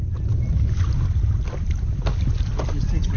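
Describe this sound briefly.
Wind rumbling on the microphone of a paddle board moving down a river, with water splashing and scattered sharp knocks throughout. Indistinct voices come and go.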